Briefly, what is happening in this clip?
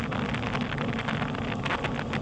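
Wind buffeting the microphone of a camera on a moving road bicycle: a loud, steady rush with gusty flutter and a low rumble underneath.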